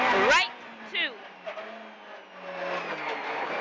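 Suzuki rally car's engine heard inside the cabin, revving hard and then cutting off sharply about half a second in as the driver lifts for a tight right-hand corner. It runs low and quieter through the bend, then the revs build again as the car accelerates out.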